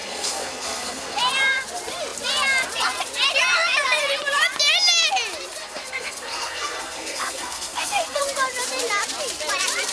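Crowd of children chattering and shouting, with high-pitched calls loudest and densest from about one and a half to four and a half seconds in, over general street crowd noise.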